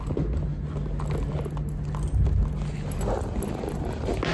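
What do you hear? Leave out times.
A plastic bag rustling and knocking as it is carried and handled.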